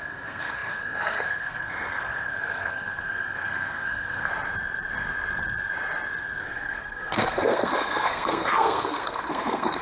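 A compound bow shot: one sharp snap of the string on release about seven and a half seconds in, then splashing in the shallow water as the arrowed carp thrashes.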